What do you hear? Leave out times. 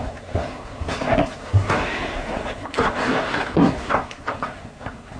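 Footsteps of two people walking down carpeted stairs.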